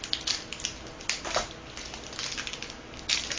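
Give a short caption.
Plastic KitKat wrappers crinkling and tearing as individually wrapped bars are opened by hand, in irregular crackling bursts.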